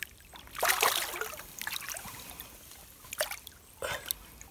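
Water splashing in a shallow stream as a hand grabs a hooked brown trout, over the steady trickle of the current. There are several splashes; the loudest comes about half a second in.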